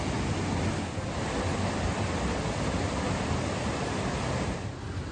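Small jungle waterfall: water rushing in a steady, loud hiss. It falls to a quieter, thinner hiss near the end.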